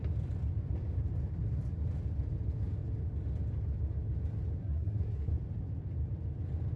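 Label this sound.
train horn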